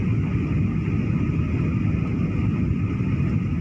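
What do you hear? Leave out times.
Steady in-flight cabin roar of a Boeing 737 jet airliner: engine and airflow noise heard from a window seat. A couple of faint, brief high-pitched rising-and-falling calls sound over it.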